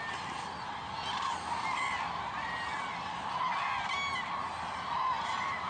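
Large flock of common cranes calling: many trumpeting calls overlap into a steady chorus, with nearer single calls standing out above it every second or so.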